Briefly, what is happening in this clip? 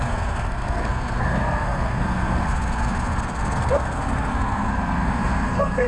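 A steady low rumble of outdoor background noise throughout, with a few short, soft voice sounds now and then.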